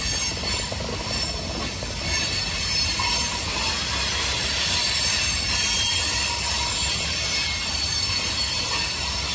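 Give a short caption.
Train rolling past with its steel wheels squealing against the rails: several thin high-pitched tones held over a continuous rumble, with scattered clicks.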